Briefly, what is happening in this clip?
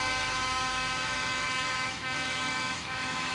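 Truck air horns of a passing lorry convoy sounding in long held blasts, several horns at once, broken by short gaps and quick blasts.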